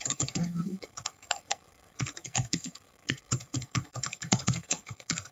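Rapid keystrokes on a computer keyboard, in quick runs of clicks with a short pause about half a second in.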